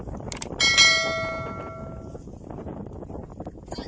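A bell struck once about a second in, ringing with several clear tones at once and fading out over about a second and a half, over a steady low rumble.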